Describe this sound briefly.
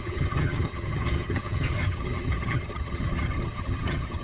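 Hotpoint front-loading washing machine with its pressure switch removed, its drum turning through a tub overfilled with sudsy water: a low churning slosh of water with a faint steady motor whine. Without the pressure switch the machine cannot sense the water level, so the tub is flooded with water and foam.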